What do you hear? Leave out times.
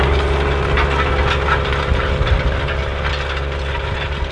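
Diesel farm tractor pulling a tillage cultivator through the soil, its engine running steadily under load.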